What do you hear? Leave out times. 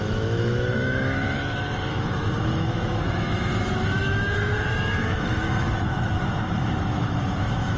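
Motorcycle engine running under way, its pitch rising several times as it accelerates through the gears, over a steady rush of wind and road noise.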